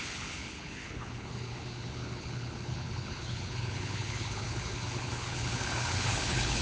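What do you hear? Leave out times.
Washworld Razor Edge touchless car wash spraying a car.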